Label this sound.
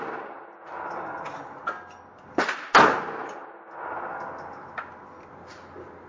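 pistol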